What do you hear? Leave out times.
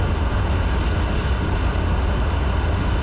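Motorcycle riding at a steady speed: engine, road and wind noise running loud and even, with a deep low rumble underneath.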